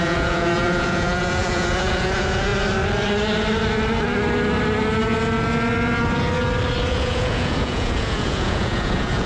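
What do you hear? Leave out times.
125 cc motocross bike engine heard close up from on board, racing under throttle.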